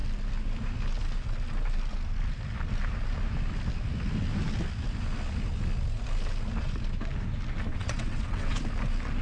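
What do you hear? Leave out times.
Wind buffeting the microphone of a mountain bike rider going fast down a trail, a steady low rumble, with tyre noise and a few sharp knocks and rattles of the bike over rough ground.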